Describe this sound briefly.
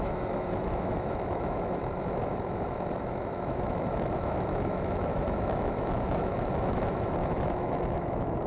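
Wind rushing over the camera on a moving motorcycle, with the bike's engine running steadily underneath.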